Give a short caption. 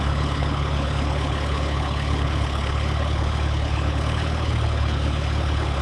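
John Deere 450G crawler dozer's diesel engine running as the machine works.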